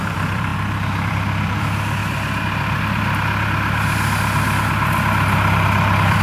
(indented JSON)
{
  "title": "tractor arriving",
  "description": "stafsäter recordings.\nrecorded july, 2008.",
  "latitude": "58.31",
  "longitude": "15.67",
  "altitude": "104",
  "timezone": "GMT+1"
}